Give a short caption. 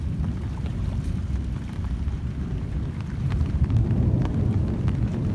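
Heavy rain pouring onto corrugated metal roof sheets.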